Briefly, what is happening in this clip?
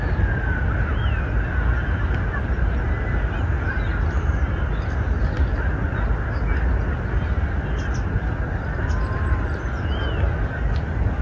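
Boeing 787-9 Dreamliner climbing out after take-off, heard from a distance: a steady low rumble with a faint, wavering whine over it. Small birds chirp now and then.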